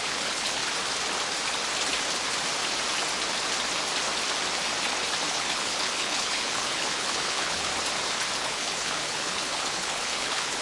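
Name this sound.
rain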